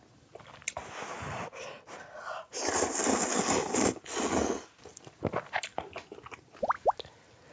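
A person slurping a big mouthful of instant ramen noodles in long noisy slurps, loudest from about two and a half to four and a half seconds in, then chewing with small wet mouth clicks.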